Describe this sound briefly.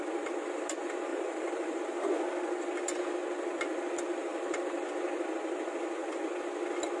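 Steady mechanical hum like an engine running in the background.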